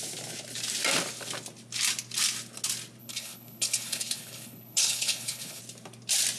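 Hands mixing chopped vegetables and chickpeas on a foil-lined baking sheet: aluminium foil crinkling and the pieces rustling and scraping in irregular bursts, over a steady low hum.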